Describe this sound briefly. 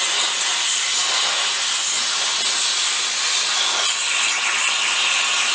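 Razorcut 45CNC plasma cutter's machine torch on a Langmuir Crossfire Pro table cutting steel plate.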